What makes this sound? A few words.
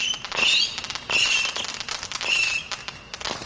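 firework barrage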